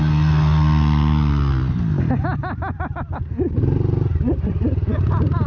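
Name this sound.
pit bike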